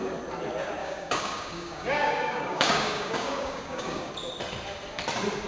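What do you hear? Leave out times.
Badminton rackets striking a shuttlecock during a doubles rally.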